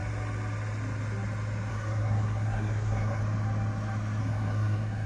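Volvo single-drum soil compactor's diesel engine running with a steady, loud low hum, rolling over a gravel road base. The sound grows louder about halfway through and dips briefly near the end.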